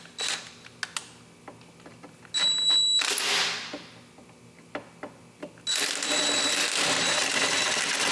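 Cordless drill with a 13/64 bit drilling a metal plate: a short burst of the drill about two and a half seconds in, then from about two-thirds of the way through it runs steadily, cutting into the metal, with a high whine over the cutting noise. A few small clicks come before it.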